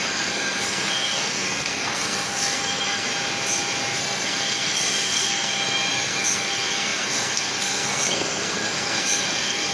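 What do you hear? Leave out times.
Automatic three-spindle boring machine running: its drill motors whine steadily while the bits bore into wooden chair parts, with occasional clicks and knocks from the heads and clamps.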